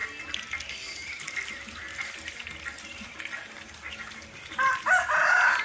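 A rooster crows once, starting near the end: a loud, stepped call that finishes on a long held note.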